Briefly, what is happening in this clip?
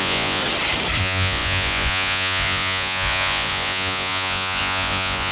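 Hot oil sizzling hard as whole spices (dried chillies, star anise, cinnamon) fry in a wok.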